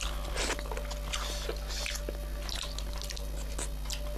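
Close-up eating sounds of snail curry being chewed: irregular small clicks, crunches and wet mouth noises.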